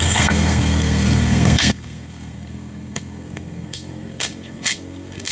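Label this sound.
machete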